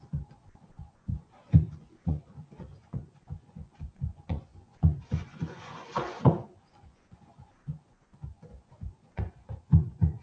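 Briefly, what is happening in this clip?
Hands pressing pie crust dough with the heel of the hand against a floured countertop.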